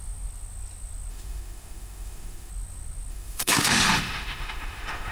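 A single shot from a 20-gauge semi-automatic turkey shotgun firing a 3-inch, 1 5/8 oz #9 TSS load, about three seconds in, with a short echo trailing off after the blast.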